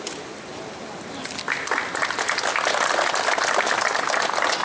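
Crowd applauding: clapping starts about one and a half seconds in and quickly builds to a steady, dense clapping.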